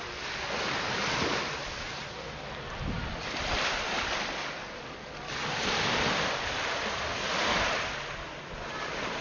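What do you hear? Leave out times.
Sea waves washing onto a sandy beach, rising and falling in repeated surges, with wind gusting on the microphone.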